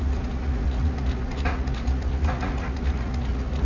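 Steady room hum: a low rumble with a constant drone of a few tones, and faint scattered clicks and rustles.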